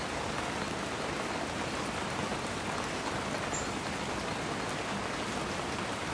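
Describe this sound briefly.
Steady rushing of a river flowing over rocks, an even hiss of water.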